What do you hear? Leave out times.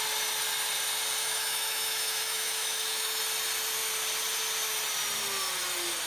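Kinematica Polytron PT 1035 homogenizer drive motor running at high speed: a whine over a hiss.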